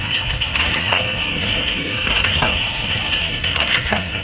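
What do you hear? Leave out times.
MQD 18 II tea bag packing machine running.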